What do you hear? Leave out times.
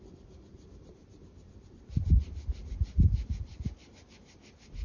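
A hand rubbing and stroking a Shiba Inu's belly fur, a faint rubbing.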